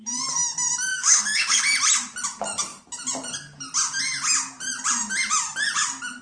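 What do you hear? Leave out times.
A small dog chewing a squeaky toy, setting off rapid runs of short, high-pitched squeaks.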